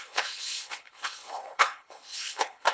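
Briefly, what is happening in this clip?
Plastic bottom cover of a Lenovo V110-15ISK laptop being pressed down around its edges: an irregular series of sharp clicks as its clips snap into place, with short scrapes of plastic on plastic between them.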